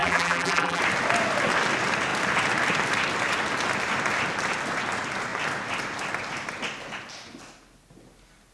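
Audience applauding a soloist's entrance, with dense clapping that thins to a few last claps and stops near the end.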